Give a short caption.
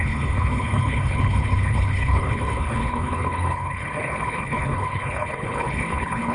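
A motorcycle engine at high revs, heard from an onboard camera. Its pitch climbs and drops several times as the rider shifts gears through the straights and corners, over heavy wind rush.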